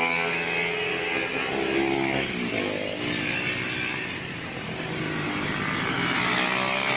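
Small motorcycles revving hard as they pass on the road. The engine note climbs, drops sharply about two seconds in, then climbs again near the end.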